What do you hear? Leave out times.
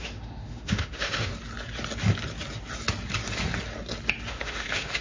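Fried doughnuts being tossed by hand in a plastic bowl of cinnamon sugar: gritty rustling and scraping of the sugar, with scattered light taps and knocks against the bowl.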